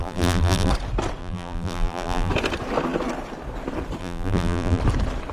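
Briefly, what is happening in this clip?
Mountain bike descending a rough dirt trail: an irregular clatter and rattle of tyres, frame and chain over bumps, over a steady low rumble of wind on the microphone.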